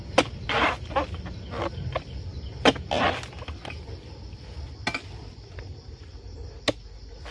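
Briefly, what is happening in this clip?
Long-handled harvesting chisel chopping into the crown of an oil palm around the fruit bunch.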